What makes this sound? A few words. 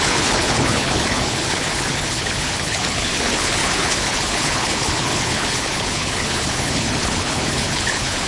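rain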